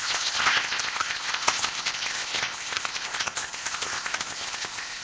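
Blackened crappie fillets frying in melted butter in a cast iron skillet: a steady sizzle with frequent small crackles and pops.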